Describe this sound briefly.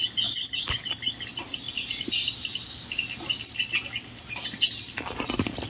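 Insects and birds chirping and trilling, over a steady high insect buzz.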